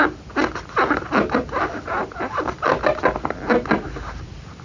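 Filled rubber balloon being squeezed and rubbed by hand, giving an irregular run of short squeaks and taps of skin and nails on rubber that dies away about four seconds in.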